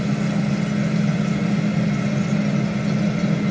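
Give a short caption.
Jacuzzi Lyndsay toilet tank refilling after a flush.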